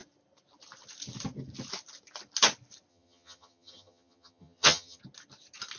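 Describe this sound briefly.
Foil wrappers of Panini Select basketball card packs crinkling and tearing as the packs are ripped open and handled, a string of irregular crackles with a few sharp snaps.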